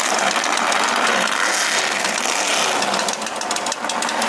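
Drag-race car's engine revving hard in two surges at the end of a burnout, the revs falling away about two and a half seconds in, then running at a low, pulsing idle.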